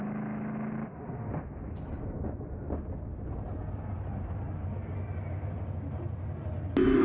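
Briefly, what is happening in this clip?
Monster truck engine running, heard over several cuts.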